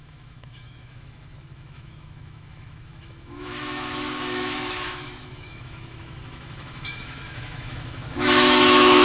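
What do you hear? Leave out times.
Steam locomotive's chime whistle blowing four blasts, long, long, short, long, the grade-crossing signal, over the rumble of the approaching train. After the last blast the train runs past and its rumble slowly fades.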